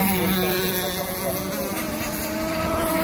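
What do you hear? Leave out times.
Radio-controlled racing catamarans powered by Zenoah two-stroke gas engines running flat out. Several engine notes overlap, their pitches shifting as the boats pass.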